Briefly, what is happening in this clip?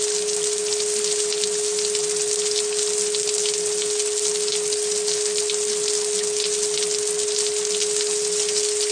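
A single steady pure tone a little below 500 Hz, held unchanged, over a faint high hiss with scattered soft ticks.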